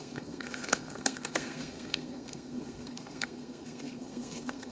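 Handling a cash-budget binder and its clear plastic pocket while a paper bill is slipped in: a few sharp clicks and crinkles in the first second and a half, then soft rustling and light ticks.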